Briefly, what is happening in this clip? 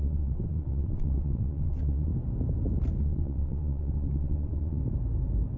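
Steady low road rumble inside a moving car's cabin.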